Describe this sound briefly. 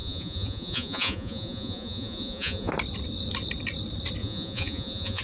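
Steady high trilling of crickets, with scattered sharp clicks and taps as a motorcycle stator and its copper coil wires are handled.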